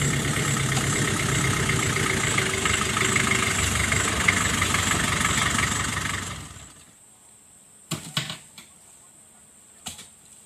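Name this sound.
pickup engine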